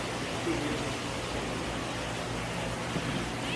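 Steady low hum and hiss of background room tone, with a brief faint voice about half a second in.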